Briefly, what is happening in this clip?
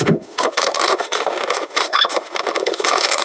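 Socket ratchet clicking rapidly as the seat-belt mounting bolt is tightened against a wrench, with metal tools knocking.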